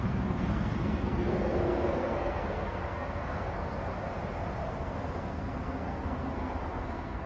Limerick City, Co. Limerick, Ireland - Western entrance to Ted Russel Park
waiting for World Listeners in Limerick to arrive. Road traffic noise from Condell road, propeller aircraft, industrial noise from across River Shannon.
18 July 2014, 13:40